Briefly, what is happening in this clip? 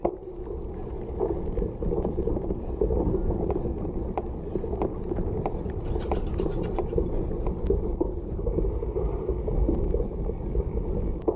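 Cyclocross bike ridden hard over bumpy grass: continuous rumble from the tyres and the bike, with frequent rattles and knocks from the bike and camera mount.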